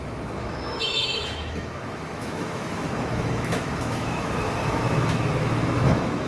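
Cardboard box being opened by hand: a loud ripping of packing tape about a second in, then cardboard flaps rustling and knocking as they are folded back.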